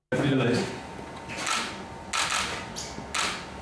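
Camera shutters clicking about six times, several in quick succession, over faint voices in a room.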